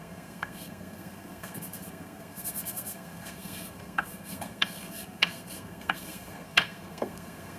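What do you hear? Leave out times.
Chalk writing on a blackboard.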